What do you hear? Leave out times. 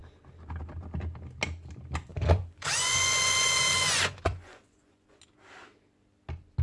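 Plastic and metal parts clunking and clicking as the circular saw is put back together.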